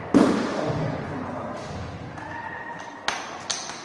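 A boxing-gloved punch landing with a loud thud that echoes around a large hall, followed near the end by a few sharp clicks.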